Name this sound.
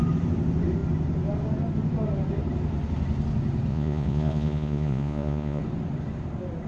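vehicle engine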